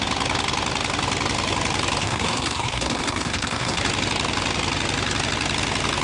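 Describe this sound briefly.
Piston engines of vintage propeller warplanes running at taxi power at close range: a steady, dense clatter of engine firing.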